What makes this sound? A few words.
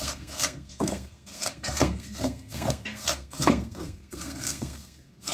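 wood scraping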